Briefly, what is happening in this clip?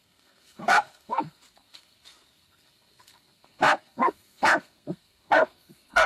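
Dachshunds barking at a mole in its burrow: short, sharp barks in uneven bursts of one to four, with quiet gaps between.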